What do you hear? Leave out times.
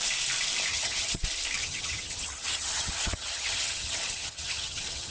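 Batter-coated eggplant slices hitting hot mustard oil in a steel kadai.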